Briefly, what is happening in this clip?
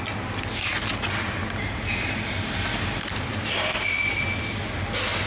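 Café room ambience: a steady low hum with a few brief clicks and knocks scattered through it.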